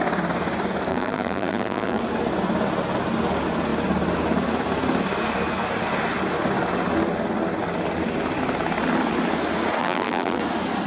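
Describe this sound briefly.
Black Hawk helicopter's main and tail rotors and twin turbine engines running, loud and steady.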